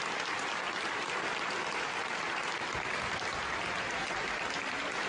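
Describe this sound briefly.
Theatre audience applauding steadily, a dense wash of many hands clapping at once with no let-up.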